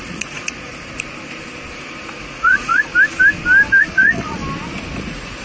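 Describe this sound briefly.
Oriental magpie-robin singing two bursts of quick, rising whistled notes.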